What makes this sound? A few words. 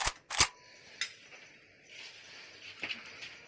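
door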